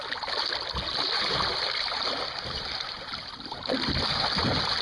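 A hooked fish splashing and thrashing at the water's surface right beside the boat's hull, louder about a second in and again around four seconds in.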